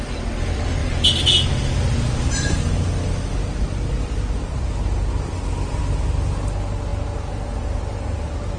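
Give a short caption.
Steady low rumble of street traffic.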